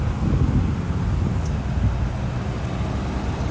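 A steady low mechanical hum and rumble with no distinct events.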